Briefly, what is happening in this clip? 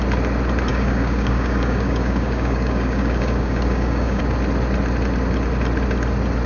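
Steady drone of a car driving at motorway speed, heard inside the cabin: engine and road noise with a strong low hum.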